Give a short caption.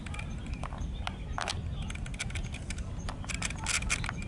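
Intermittent bursts of close crackling and rustling over a low steady background rumble.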